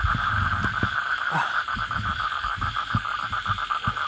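A chorus of frogs calling steadily in a rapid pulsing trill, with a few soft low thumps underneath.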